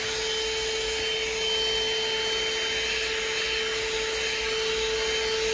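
THISWORX 12-volt handheld car vacuum running steadily, with a high, even whine over a rushing hiss of air, as it vacuums through its hose and brush attachment.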